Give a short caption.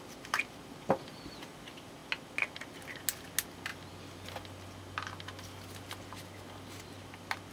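Small plastic parts of a Nendoroid figure clicking and tapping as they are pulled apart and fitted together by hand. The clicks are scattered and sharp.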